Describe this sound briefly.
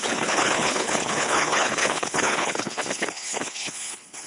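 Compressed-air blow gun hissing as it blows dust and dirt off a chainsaw's engine.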